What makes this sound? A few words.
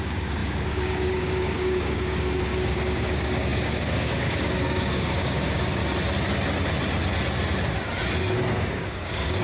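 car engine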